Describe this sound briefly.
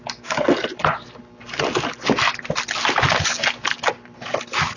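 A sealed Topps Jumbo football card hobby box being torn open and its foil card packs handled: irregular bursts of tearing and crinkling wrapper and cardboard, with a few sharp clicks.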